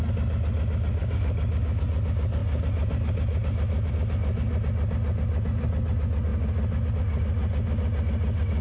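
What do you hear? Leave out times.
Harley-Davidson Softail's V-twin engine idling steadily through an aftermarket two-into-one exhaust.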